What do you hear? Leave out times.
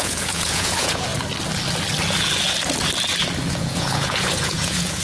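Lumps of dry brown dirt crumbled by hand into a basin of water.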